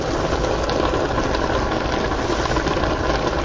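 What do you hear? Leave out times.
A pot of eru simmering on the stove: a steady low bubbling hiss with faint tiny crackles.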